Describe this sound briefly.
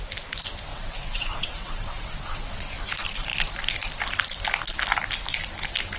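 White Pomeranian chewing a crispy chicken cheese cutlet: quick, irregular crunches and bites.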